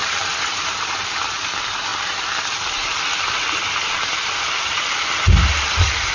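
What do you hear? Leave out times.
Lamb shoulder chops sizzling steadily as they sear in oil in a nonstick frying pan.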